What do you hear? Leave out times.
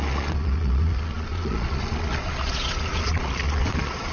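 Car tyre rolling slowly over objects on asphalt and crushing them: a low steady engine and tyre rumble with scattered sharp cracks and crunches of plastic and packaging giving way.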